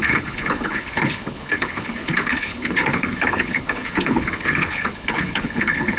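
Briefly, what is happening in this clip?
Underwater sound heard through a GoPro's waterproof housing on a crab trap: dense, irregular clicking and ticking from crabs clambering over the trap's wire mesh and bait cage, over a muffled low rumble of water.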